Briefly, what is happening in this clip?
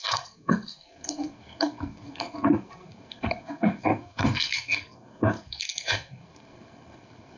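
Homemade slime, still a little sticky, squeezed and pressed by hand on a wooden table.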